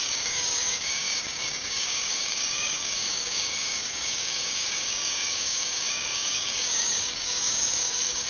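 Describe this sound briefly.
Electric meat grinder running under load as bacon fat is fed through it: a loud, steady high whine that dips slightly in pitch now and then.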